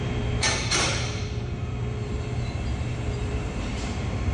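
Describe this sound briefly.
Four-post car lift being raised: the steady hum of its hydraulic pump motor.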